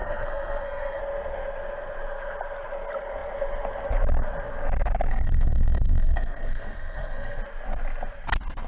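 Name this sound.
speargun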